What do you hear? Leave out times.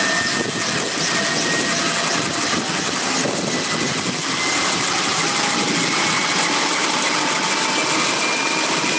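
Intermeshing-rotor helicopter running on the ground with its rotors turning: a steady turbine whine over a rushing noise.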